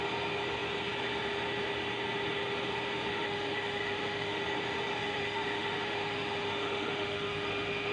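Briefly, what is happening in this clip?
Vacuum cleaner running steadily: a constant motor drone with a steady whine held at one pitch.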